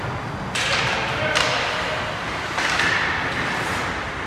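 Ice hockey play in an indoor rink: three sharp hits, each trailing off, from skate blades scraping the ice and sticks striking the puck, over the rink's steady background noise.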